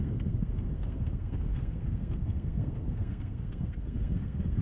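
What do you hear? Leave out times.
Wind buffeting the microphone of a camera moving fast along a snowy track: a loud, steady low rumble.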